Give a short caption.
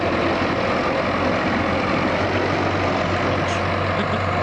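Large farm tractor's diesel engine running steadily at close range, a continuous low hum and rumble with no breaks.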